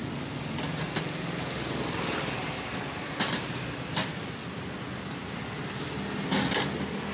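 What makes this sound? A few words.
traffic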